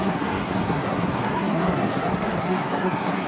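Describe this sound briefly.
Lasko Cyclone electric fan running with a steady motor hum.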